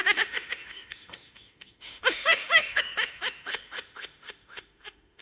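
A person laughing hard in two bursts of quick ha-ha pulses, the second burst louder, trailing off into a few last breathy laughs.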